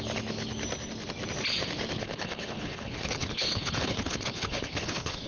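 Butterfly wings fluttering: a rapid, dry train of clicks, with two louder flurries about one and a half and three and a half seconds in. The clicks stop just before the end.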